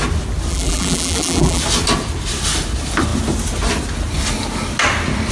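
A few faint, short clicks and scrapes of plastic as the tight-fitting top of a PVC in-line condensate float switch is twisted and pulled loose by hand.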